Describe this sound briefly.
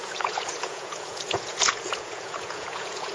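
Sea kayak being paddled through calm water.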